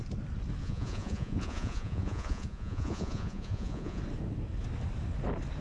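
Heavy wind rush buffeting the microphone of a mountain biker riding fast down a dirt trail, with irregular clattering and crunching from the tyres and bike over the bumpy track.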